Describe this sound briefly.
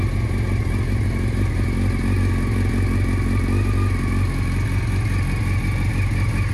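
1997 Honda CBR900RR FireBlade's inline-four engine idling steadily.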